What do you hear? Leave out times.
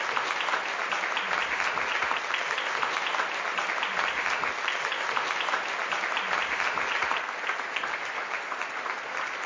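Audience applauding.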